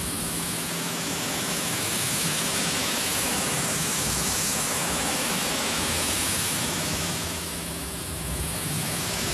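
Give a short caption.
Pressure washer spraying a steady high-pressure jet of water through a 15-degree nozzle against the flat side of an RV, rinsing it down, with a steady hum underneath.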